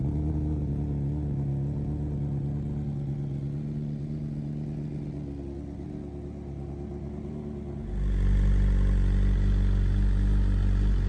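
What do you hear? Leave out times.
BMW S1000RR inline-four engine idling steadily through Akrapovic titanium headers and the stock sport exhaust, just after starting.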